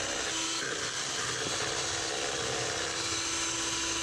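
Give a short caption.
A couple of knocks.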